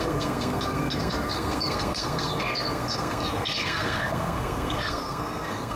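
Grey heron chicks begging in the nest: a rapid run of short, high ticking calls, about six a second, for the first three seconds or so, then a few longer, drawn-out notes.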